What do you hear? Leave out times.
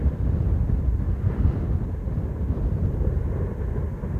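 Wind buffeting the microphone: a low, gusty rumble that rises and falls unevenly.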